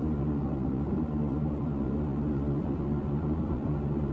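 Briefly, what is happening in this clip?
Steady jet engine and airflow noise heard inside a Boeing 737's passenger cabin in flight, a constant low rumble that does not change.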